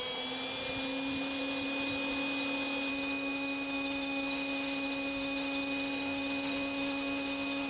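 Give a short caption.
Electric blower motor of a home-built fluid-bed coffee roaster running with a steady whine.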